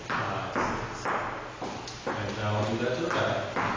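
A man's voice speaking in a short, evenly paced run of words, with sharp starts about twice a second.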